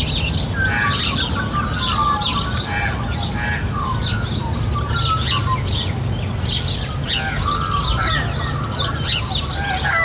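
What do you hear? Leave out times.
Bird chorus: many small birds chirping rapidly and high-pitched throughout.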